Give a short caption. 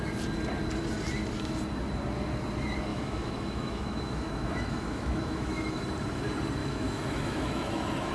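Steady low rumble of container-terminal machinery: the automated gantry stacking crane working over the lane, with an idling truck, and a faint steady high whine throughout.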